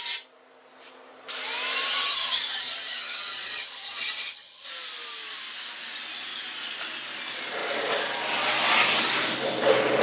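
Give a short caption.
Angle grinder with a cut-off wheel cutting through a sheet-steel cab corner patch panel held in a vise, its pitch sagging and rising as the wheel bites into the metal.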